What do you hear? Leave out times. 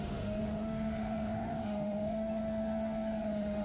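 FPV quadcopter's brushless motors and propellers whining, heard from the onboard camera. The pitch dips and climbs again and again as the throttle changes, with several sharp dips.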